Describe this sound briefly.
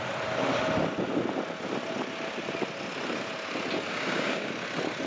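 GE diesel-electric freight locomotive approaching slowly under power, its engine running steadily and growing louder as it nears, with wheel and rail clatter.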